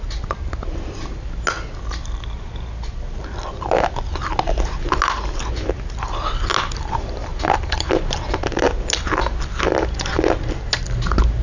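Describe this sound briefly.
Hard, brittle white sticks being bitten and crunched close to the microphone.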